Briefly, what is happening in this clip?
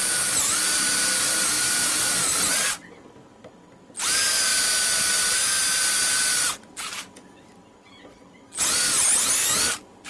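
Cordless drill running at a steady high whine while boring holes into a wooden board. It runs in separate bursts.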